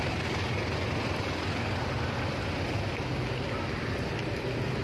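Steady low hum of vehicle engines idling, under a constant wash of outdoor noise.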